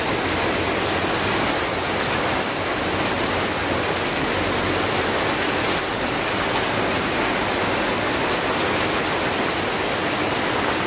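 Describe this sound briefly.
Heavy rain falling steadily as an even hiss, with runoff pouring off a roof edge onto the ground.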